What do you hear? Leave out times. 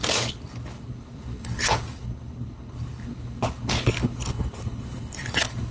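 Foil Pokémon TCG booster pack wrapper being torn open and crinkled. Tearing and rustling come in bursts.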